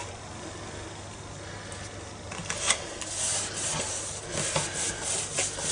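Paper handling: patterned cardstock being slid into place and pressed flat by hand, giving faint rustling and rubbing that grows busier about halfway through, with a few light taps.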